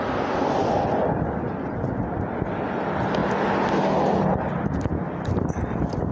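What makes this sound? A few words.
road traffic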